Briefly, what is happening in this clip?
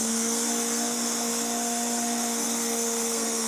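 Vitamix blender grinding old-fashioned oats into oat flour. The motor starts with a rising whine and runs loud and steady over the hiss of the oats.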